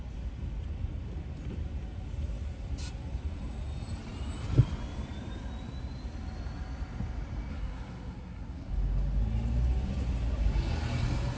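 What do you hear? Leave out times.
A car driving through city traffic.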